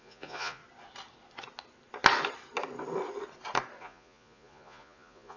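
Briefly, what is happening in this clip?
Small precision screwdriver scraping, prying and clicking against the thin metal casing of a tiny Microdrive hard drive during disassembly. Scattered sharp clicks.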